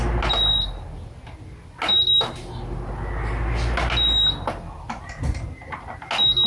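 Electric standing fan's control panel beeping as its buttons are pressed: about four short high beeps with button clicks, roughly two seconds apart, over the low hum of the fan, which drops away about one and a half seconds in.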